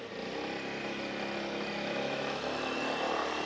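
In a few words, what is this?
motor vehicle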